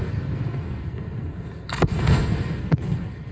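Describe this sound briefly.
Fireworks display.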